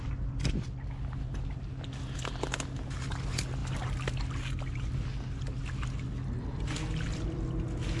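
Low, steady drone of a ship's or boat's engine across the harbour water, rising slightly in pitch about six and a half seconds in. Scattered light clicks and knocks come from a mesh keepnet being handled in the shallows.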